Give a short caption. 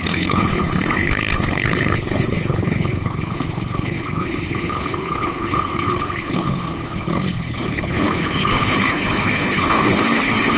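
Honda sport quad's engine revving up and down as it is ridden over sand, the pitch rising and falling with the throttle.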